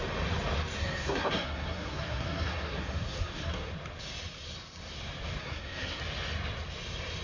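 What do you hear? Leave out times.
Freight cars (covered hoppers and tank cars) rolling past close by, the wheels clacking sharply over the rail.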